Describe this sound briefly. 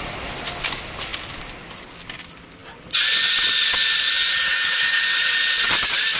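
Scattered knocks and short rattling bursts.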